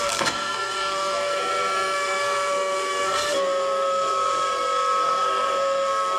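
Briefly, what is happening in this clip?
Electric motor and hydraulic pump of a homemade log splitter running with a steady whine while the ram drives a log through the wedge. The whine's pitch drops and recovers a few times, and a few sharp knocks are heard.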